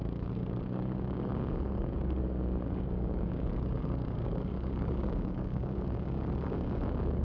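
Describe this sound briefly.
Engine of a racing vehicle running hard around a circuit, heard close up from an onboard camera.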